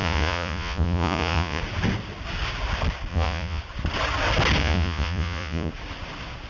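Roar of lava blasts at a lava flow's ocean entry, swelling and easing in surges every second or two, with heavy wind rumble on the microphone.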